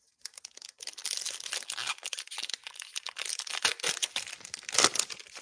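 A shiny plastic 2021 Panini Prizm Draft Picks card pack crinkling as it is torn open and the cards are pulled out. The crinkling starts about half a second in, is loudest about four and a half seconds in, and stops shortly before the end.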